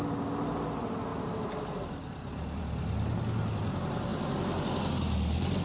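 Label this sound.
car engine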